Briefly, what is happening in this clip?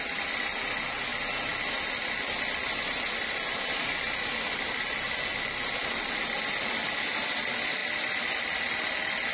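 Band sawmill running and cutting through a teak log.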